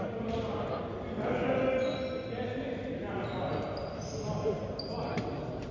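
A basketball bouncing on the court of a sports hall, with two sharp knocks near the end, amid players' voices echoing in the large hall.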